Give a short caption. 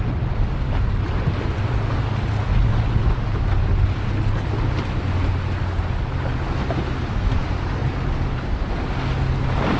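Outboard motors of center-console boats running through choppy inlet water, mixed with waves splashing and wind buffeting the microphone as a steady low rumble.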